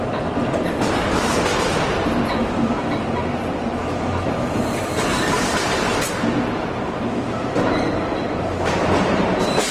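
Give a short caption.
Boulton & Watt rotative beam engine replica running: a steady clatter from its valve gear and linkages.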